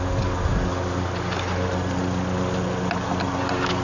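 Honey bees humming steadily around a frame lifted out of an open hive. There is a single short click about three seconds in.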